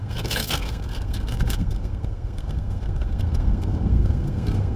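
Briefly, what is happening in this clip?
Small metal hardware and keys handled and set down: scattered clicks, scrapes and key jangles from a solar panel's aluminium tilt bracket being fitted.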